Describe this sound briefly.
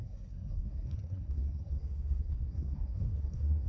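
Steady low rumble of a car rolling slowly over a rough road, heard from inside the cabin, with scattered faint ticks.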